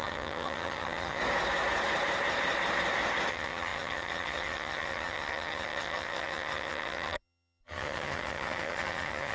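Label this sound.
truck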